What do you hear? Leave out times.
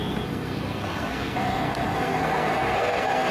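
A motor vehicle driving past in the street.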